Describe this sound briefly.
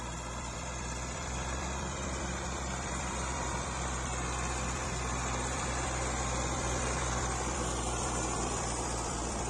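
Belarus 510 tractor's diesel engine running under load as it pulls a rear blade through dry soil. It grows louder as the tractor comes close.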